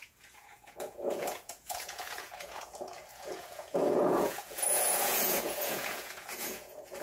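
Plastic bags of small coloured stones rustling, then the stones pouring and rattling into small glass jars with plastic crinkling, from about four and a half seconds in. Two brief pitched whines, about a second in and about three and a half seconds in; the second is the loudest sound.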